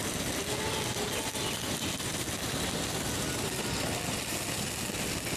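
Charcoal fire under chicken legs roasting on a bamboo spit: a faint, steady hiss of fat sizzling on the embers with scattered small crackles.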